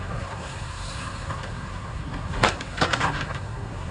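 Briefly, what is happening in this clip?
JCB 3DX backhoe loader's diesel engine running steadily under load while the backhoe digs.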